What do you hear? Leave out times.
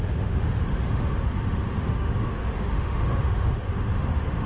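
A KTM 1290 Super Adventure's V-twin engine running steadily at road speed under heavy wind rush on the microphone. The engine note rises and falls gently with the throttle.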